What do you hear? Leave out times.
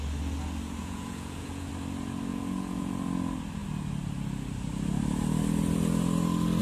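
Diesel coach engine working up a hill.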